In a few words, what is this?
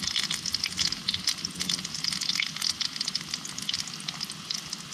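frying food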